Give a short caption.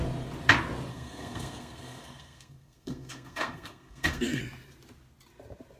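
Clothes dryer being pulled out from the wall by hand: a string of irregular knocks, clunks and scrapes as the cabinet shifts and comes free of the vent connection.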